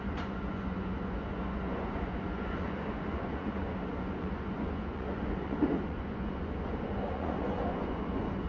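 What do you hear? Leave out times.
Keisei 3100 series electric train (Toyo hybrid SiC-VVVF control) running at a steady speed, heard from inside the passenger car: a constant rumble of wheels on rail with a steady low hum.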